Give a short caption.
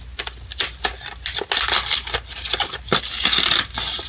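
A plastic packet of small children's stamps being crinkled and torn open by hand: irregular rustling with many sharp snaps of plastic.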